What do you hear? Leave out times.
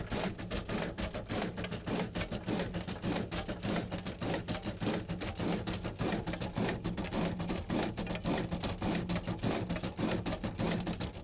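Pitney Bowes W700 (Secap 11K) addressing printer feeding and printing postcards: a rapid, steady clatter over a low motor hum.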